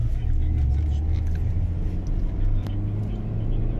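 Suzuki Swift 1.3 petrol four-cylinder engine running under way, heard from inside the cabin as a steady low drone together with road rumble.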